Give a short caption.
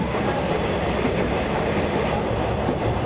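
Diesel railcar engine idling steadily while the train stands at a platform, a low even hum with a constant pitch.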